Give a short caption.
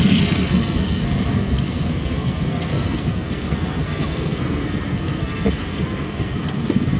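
Car driving in town traffic, heard from inside the cabin: a steady low rumble of engine and road noise.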